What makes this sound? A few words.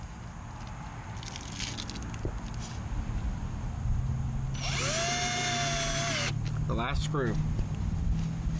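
cordless drill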